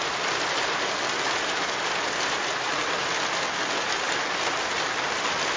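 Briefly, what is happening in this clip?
Heavy tropical rain falling steadily, an even hiss with no let-up.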